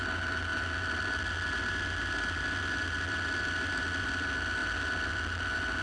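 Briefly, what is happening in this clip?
Light turbine helicopter in flight, heard from inside the cockpit: a steady high turbine whine over strong low rotor noise.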